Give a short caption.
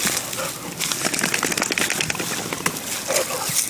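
Light clicks and pattering of a wet Vizsla puppy moving about on a concrete lake edge.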